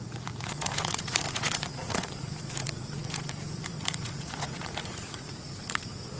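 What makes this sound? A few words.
plastic bag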